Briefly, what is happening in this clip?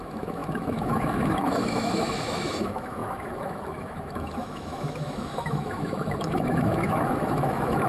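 Scuba regulator breathing heard through an underwater camera housing.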